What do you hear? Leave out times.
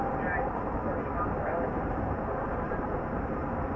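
Police cruiser driving at highway speed in pursuit, heard from inside the car: a steady rush of engine, wind and tyre noise, with faint tones that slowly slide in pitch.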